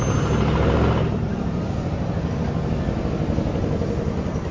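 Lifted pickup truck driving past at close range, its engine and exhaust rumbling loudest about half a second in, then easing into steady street traffic noise.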